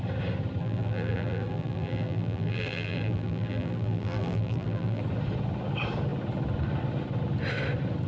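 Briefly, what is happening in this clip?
A steady low engine rumble runs throughout.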